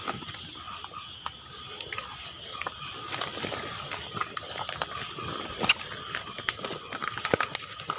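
Night insects trilling steadily at several high pitches, with scattered snaps and rustles of people moving through undergrowth.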